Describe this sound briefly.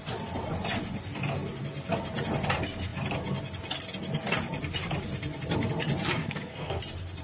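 Automatic U-bolt thread-rolling and bending machines running: a steady machine hum with frequent short clicks and knocks.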